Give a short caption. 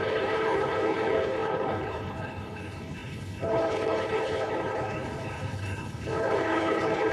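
Approaching GE C40-9W diesel locomotive sounding its multi-note air horn in four blasts, the third the shortest, the warning pattern for a grade crossing.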